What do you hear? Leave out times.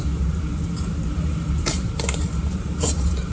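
A metal meat fork knocking and clinking against a metal pan as ribs are turned in sauce: about a dozen irregular clinks spread through, over a steady low hum.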